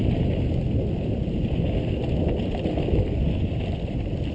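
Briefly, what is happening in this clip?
Mountain bike descending a dirt singletrack.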